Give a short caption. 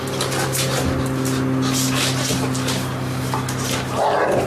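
A steady low mechanical hum throughout.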